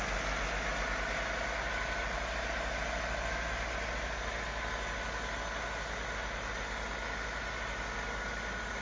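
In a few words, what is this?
diesel engine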